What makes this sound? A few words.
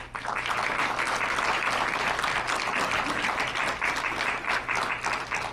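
applause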